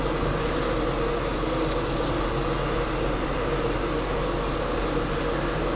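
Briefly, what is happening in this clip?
Steady mechanical hum and hiss of a fan-like appliance running in a kitchen. Over it come a few light clicks of knife and cutting-board work.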